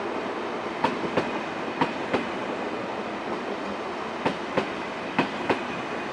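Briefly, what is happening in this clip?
ICE high-speed train rolling slowly through the station. Its wheels click in quick pairs and groups over rail joints and points, over a steady rumble of the passing carriages.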